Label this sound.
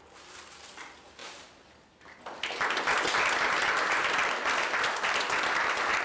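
audience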